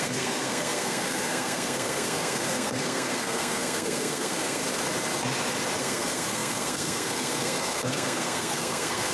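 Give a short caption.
Sparkling-wine disgorging line running: a steady machine hiss and hum.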